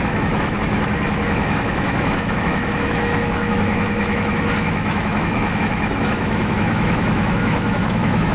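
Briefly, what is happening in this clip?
Passenger train running at speed, heard from aboard: a steady loud rumble and rail noise with a low hum underneath.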